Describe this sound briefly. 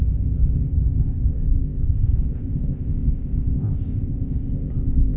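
Steady low rumble of a tram in motion, heard from inside the passenger car.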